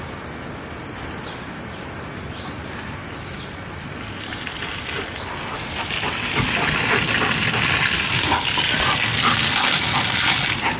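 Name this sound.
water spray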